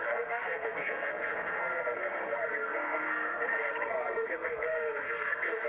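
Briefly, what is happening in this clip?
Another station's voice received over a President HR2510 radio and heard through its speaker, thin and garbled so that no words can be made out.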